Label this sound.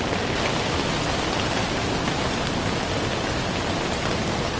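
rain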